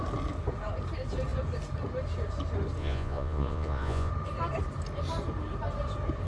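Steady low rumble inside a moving sprinter commuter train, with a steady high tone running through it and faint murmur of other passengers' voices.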